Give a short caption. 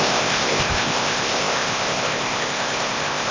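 Mountain stream rushing and splashing over boulders and small cascades.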